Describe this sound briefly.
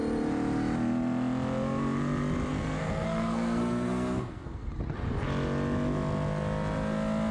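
Porsche 917/10's flat-12 engine at full throttle heard from the open cockpit.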